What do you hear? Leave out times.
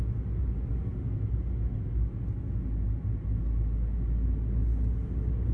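Steady low rumble of a car's engine and tyres on the road, heard from inside the car while driving at city speed.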